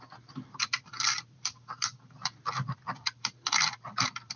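LEGO plastic bricks clicking and tapping as a train carriage is handled and pressed back together by hand: an irregular scatter of small clicks, with a couple of brief rustles.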